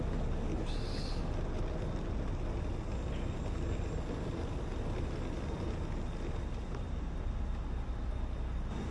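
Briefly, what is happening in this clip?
City road traffic: vehicles running past.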